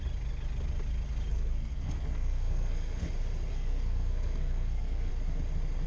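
Ford Model TT truck's four-cylinder engine running as the truck drives along, heard from inside its open cab: a steady low rumble that gets a little louder about two seconds in.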